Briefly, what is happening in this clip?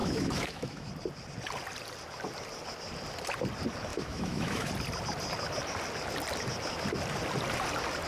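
Rowing boat under oars on calm sea: water sloshing and splashing against the hull and oar blades, with scattered irregular knocks.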